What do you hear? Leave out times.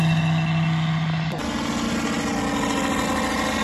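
Moki 215 five-cylinder radial engine of a large radio-controlled F4U Corsair model in flight, a steady droning note that grows fainter as the plane flies away.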